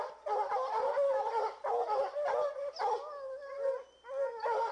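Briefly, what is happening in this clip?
A pack of Treeing Walker coonhounds baying in chorus, many drawn-out, wavering calls overlapping. The hounds are in pursuit of a mountain lion that has just jumped out of its tree.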